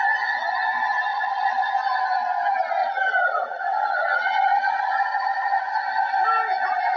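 Several long, slowly wavering tones held together and overlapping, like a siren, from a crowd at a religious gathering.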